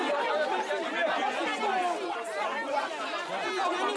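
Several people talking over one another at once: the overlapping chatter of a crowd standing close together.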